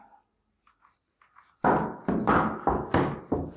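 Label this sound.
whiteboard eraser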